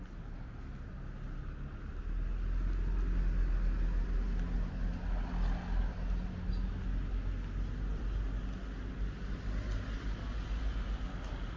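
Road traffic: a car's engine and tyre noise swelling about two seconds in, loudest for a few seconds, then easing off into a steady traffic rumble.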